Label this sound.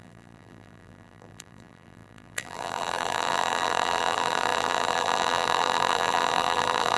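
heat gun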